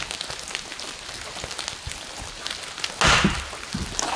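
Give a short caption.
Short-handled axe splitting firewood on a chopping block: sharp chops and thunks, with the crack of the wood coming apart and pieces clattering, in six or so clusters of strikes with pauses between.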